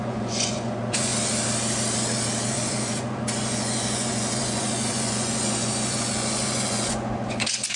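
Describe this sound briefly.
An aerosol can of 2K clear coat spraying with a steady hiss in long passes, broken by a few brief pauses.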